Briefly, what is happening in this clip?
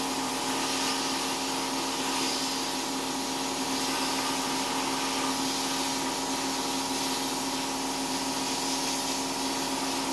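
Sandblasting cabinet in use: a steady hiss of compressed air and abrasive from the blast nozzle onto a rusty steel G-clamp screw, over a steady machine hum.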